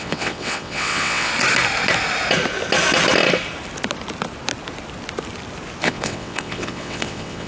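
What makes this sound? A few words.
cordless drill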